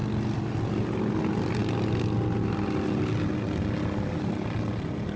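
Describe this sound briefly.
A group of motorcycles riding past on the road below, their engines running together in a steady low hum.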